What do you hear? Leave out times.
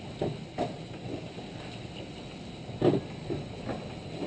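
Alpine-coaster bobsled sled rolling fast down its steel rails.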